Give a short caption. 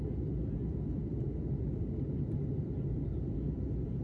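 Airbus A321LR cabin noise in the climb after takeoff: a steady low drone of jet engines and airflow from a seat over the wing, with a faint steady whine on top.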